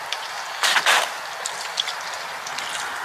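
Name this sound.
pouring liquid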